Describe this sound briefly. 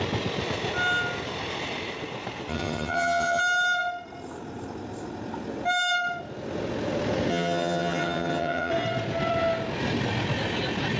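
Express passenger trains running through a station at speed: the coaches rumble and clatter over the rail joints throughout.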